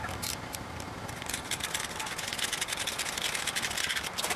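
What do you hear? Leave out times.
A block of hard ice being scraped and chipped with a hand tool.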